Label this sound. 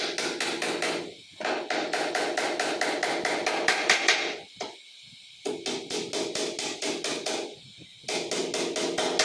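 hammer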